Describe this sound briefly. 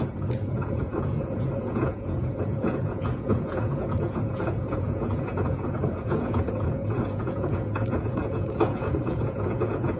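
LG F1289TD direct-drive washing machine running, its drum turning a wet, soapy load: a steady motor hum with a light, irregular patter of sloshing water and tumbling laundry.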